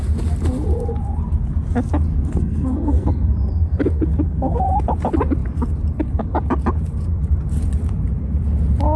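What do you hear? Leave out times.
Hens clucking in several bouts of short, quick calls while dust bathing together in dry dirt.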